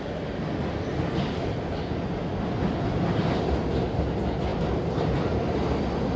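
Stainless-steel New York City subway train leaving the station past the platform: a steady loud rumble of wheels on rail, with clacks as the wheels run over rail joints.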